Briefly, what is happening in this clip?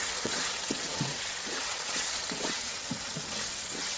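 Minced chicken frying in oil in an aluminium karahi, sizzling steadily, while a wooden spatula stirs it, scraping and knocking against the pan at irregular intervals.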